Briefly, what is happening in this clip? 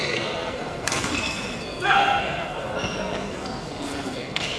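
Sound of a busy badminton hall during matches: sharp racket hits on the shuttlecock at irregular intervals, short high squeaks of shoes on the wooden court floor, and a steady background of voices.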